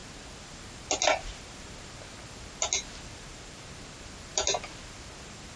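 Computer mouse clicking three times, each a quick pair of ticks about a second and a half apart, with near silence between.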